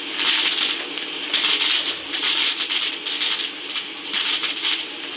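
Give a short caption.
Plastic sachets and packets crinkling as they are torn open and handled: a dense, continuous crackly rustle.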